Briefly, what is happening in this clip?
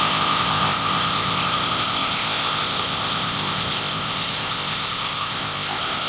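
Band sawmill running steadily as its blade saws lengthwise through a large log, a steady machine drone with a high whine on top.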